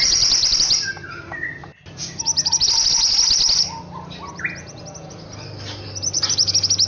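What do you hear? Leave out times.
A mantenan songbird singing.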